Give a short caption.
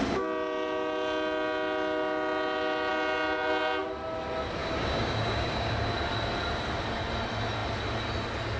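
Union Pacific diesel locomotive's air horn sounding two long blasts.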